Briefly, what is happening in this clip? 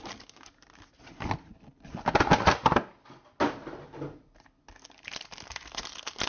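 Foil trading-card pack wrappers crinkling and tearing as packs are opened, with cards being handled.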